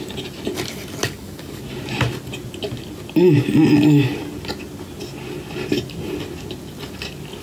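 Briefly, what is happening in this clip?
Close-up chewing and crunching of Doritos tortilla chips, many small crackly crunches.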